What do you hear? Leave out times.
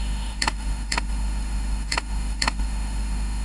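Computer mouse button clicking.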